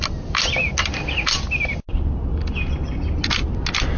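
Sharp clicks and clacks from handling a Winchester Model 63 .22LR rifle, in two quick clusters of several clicks each, with short chirps after the two loudest clicks.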